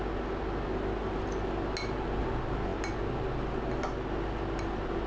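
Metal spoon clinking lightly against a glass bowl as it stirs a dry, coarse mixture, a few clinks about a second apart, over a steady background hum.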